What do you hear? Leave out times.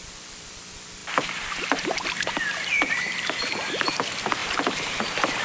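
Water splashing and lapping around a punt being poled along a river, with many small clicks and knocks and short bird chirps.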